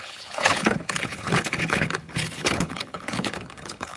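Stiff plastic blister packaging being bent and pried by hand while the toy is worked out of it: a run of irregular crinkles and clicks.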